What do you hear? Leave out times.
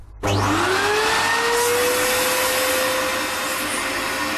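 A few sharp knocks.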